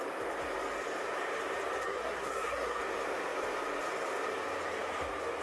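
Force Barber hair dryer running steadily: a loud rush of blown air over a steady motor whine.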